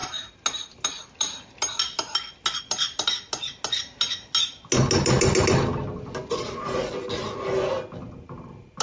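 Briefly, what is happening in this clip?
A utensil scraping and tapping a creamy mixture out of a bowl into a metal pot.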